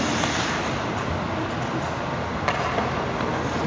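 Steady background noise of an indoor ice rink, with one brief sharp knock about two and a half seconds in.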